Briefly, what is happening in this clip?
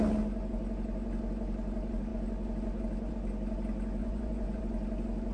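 Chevrolet Camaro SS's 6.2-litre V8 with long-tube headers starting up through its exhaust.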